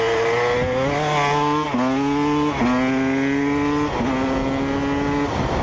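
Honda CR250 two-stroke dirt bike engine accelerating hard: the revs climb and drop sharply at each gear change, about four times, with wind rush over the microphone. Near the end the throttle briefly eases off and the engine settles at steadier revs.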